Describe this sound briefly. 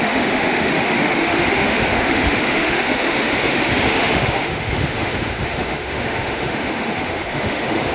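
Atlantic surf breaking and washing onto a sandy beach as a steady rush, with wind buffeting the microphone.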